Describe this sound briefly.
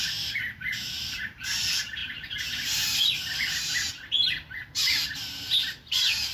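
Songbirds, the parent northern cardinals among them, giving a rapid, nearly continuous run of sharp chip calls: alarm calls at a hawk near their newly fledged young.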